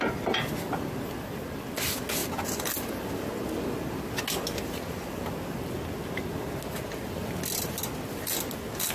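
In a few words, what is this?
ratchet wrench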